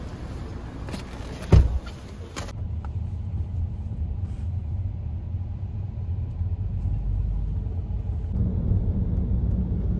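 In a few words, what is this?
car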